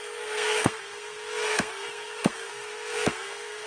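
Flywheel motors of a doubled Nerf Stryfe (four Rhino motors) holding a steady whine while the linked pushers fire: five sharp snaps about a second apart, each trigger pull sending two foam darts out at once.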